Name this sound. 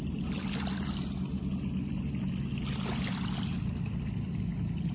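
lapping water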